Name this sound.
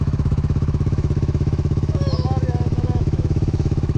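pit bike engine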